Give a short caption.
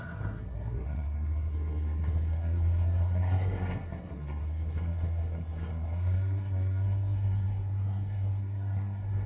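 Caterpillar D10T bulldozer's C27 diesel engine running.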